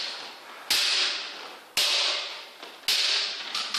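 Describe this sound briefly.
Kendo sparring.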